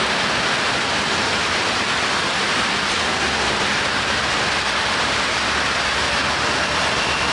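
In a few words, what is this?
rain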